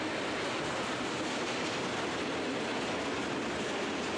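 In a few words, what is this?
freight train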